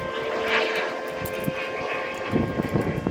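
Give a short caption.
A shovel digging into soil, with a few separate scraping strokes, over a steady engine-like drone.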